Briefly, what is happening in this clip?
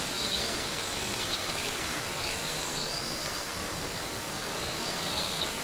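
Countryside ambience: a steady hiss of background noise with small birds singing, many short high chirps scattered throughout.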